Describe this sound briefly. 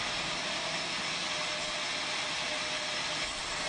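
Sawmill bandsaw cutting a wooden plank as it is fed through the blade: a continuous, even sawing noise with a faint constant whine.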